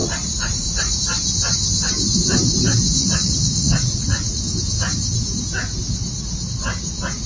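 A squirrel's repeated short alarm barks, quick at first and then slower and more spaced out, over a steady high drone of insects.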